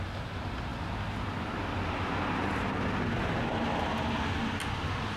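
A passing car, its noise swelling and then fading about midway, over a steady low traffic rumble. One sharp click about four and a half seconds in.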